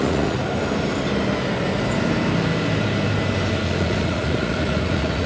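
Oshkosh military tactical truck driving, its diesel engine running steadily with a low drone.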